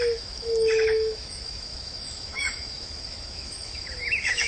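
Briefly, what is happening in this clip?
Forest bird and insect chorus.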